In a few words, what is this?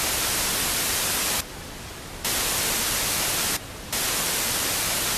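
TV static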